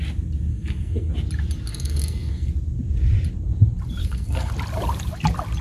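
Low steady rumble with faint water sounds and a few light clicks as a hooked carp is played in on a spinning rod from a boat, ending with the carp splashing into the landing net.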